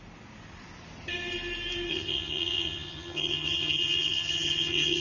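Vehicle horn sounding in two long blasts: the first starts about a second in and lasts nearly two seconds, the second follows after a short break and is slightly louder.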